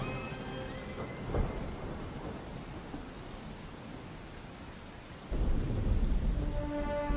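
Steady heavy rain, with a short crack of thunder about one and a half seconds in. A little past halfway, a louder, longer rumble of thunder starts suddenly and rolls on.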